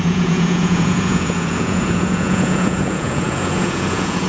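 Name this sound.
diesel train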